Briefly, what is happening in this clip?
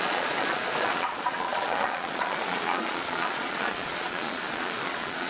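Two coupled electric shunting locomotives rolling along yard track, wheels clattering over rail joints with a few sharp clicks. The sound fades slowly as they move away.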